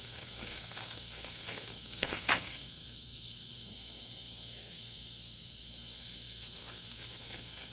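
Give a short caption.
Steady high-pitched insect chorus.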